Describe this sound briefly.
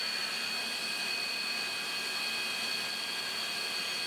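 Bridgeport Torq-Cut TC4G CNC mill spindle starting up.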